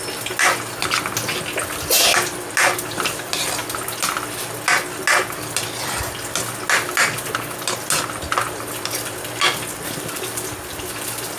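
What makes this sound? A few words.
stirring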